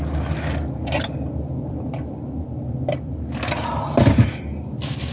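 A low steady hum in a parked car's cabin, with a few faint clicks and a brief vocal sound from the woman about four seconds in.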